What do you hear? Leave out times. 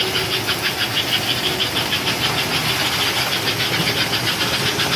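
Postwar American Flyer S-gauge toy steam locomotives running laps with their trains: wheels rattling over the sectional track and the locomotives' choo-choo units chuffing in a fast, even beat.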